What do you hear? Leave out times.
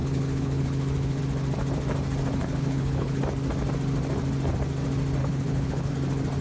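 Helicopter in flight, heard from on board: a steady, unchanging drone of engine and rotor with a constant low hum.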